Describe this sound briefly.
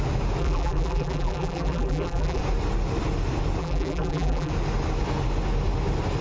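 Semi-truck's diesel engine and road noise heard inside the cab at highway speed: a steady low drone that does not change.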